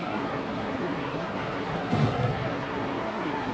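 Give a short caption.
Medicine ball slapping into the hands as it is pushed up and caught in form-shooting reps.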